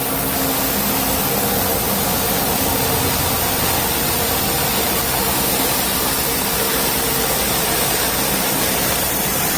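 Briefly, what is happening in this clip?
Pressure washer engine running steadily, with the hiss of water jetting from a surface cleaner onto concrete.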